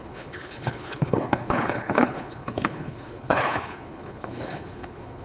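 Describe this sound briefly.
Thin plywood boards being handled and fitted together on a wooden workbench.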